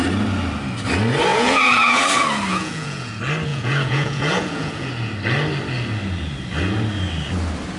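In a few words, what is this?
car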